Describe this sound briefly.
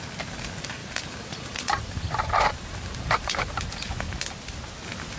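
Hands scooping snow and packing it into a small camp kettle: irregular short crunches and scrapes of snow.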